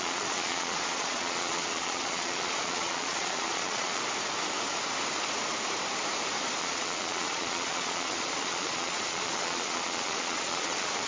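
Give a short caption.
Steady rush of a fast, clear river running over rocks, with white water churning close by.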